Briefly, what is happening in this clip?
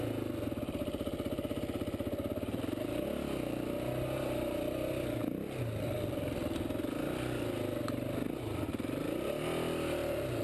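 Honda XR400 four-stroke single-cylinder dirt bike engine running hard on a trail ride, revving up and down over and over as the throttle opens and closes.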